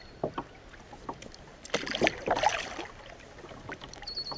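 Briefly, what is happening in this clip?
Kayak moving on river current: water sloshing and lapping against the plastic hull, with irregular swishes and knocks.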